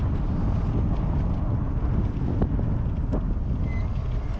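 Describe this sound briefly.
HeyBike Mars electric bike riding over a rocky trail, heard through a handlebar-mounted camera.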